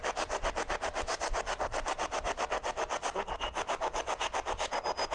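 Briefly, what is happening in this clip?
Spirit box radio scanner sweeping through stations.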